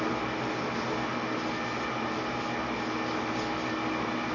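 Steady machine-shop hum with a constant drone and fixed tones, and light rubbing as a cloth shop rag wipes a steel lathe test bar.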